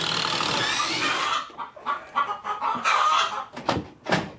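Chickens clucking and calling in a coop, loudest and densest for the first second and a half. A few sharp knocks come near the end.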